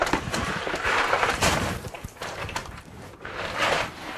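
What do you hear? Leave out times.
Loose plastic LEGO Technic pieces spilling out of their box and clattering together, with rattling and scraping as the pieces and box are handled.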